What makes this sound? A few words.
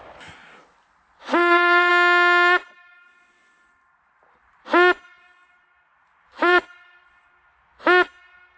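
rifle, hunting horn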